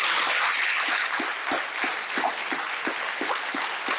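Audience applauding: many hands clapping, dense at first and thinning into scattered separate claps.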